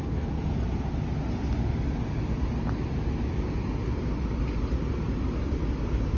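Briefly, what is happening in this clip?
Street ambience: a steady low rumble of road traffic alongside.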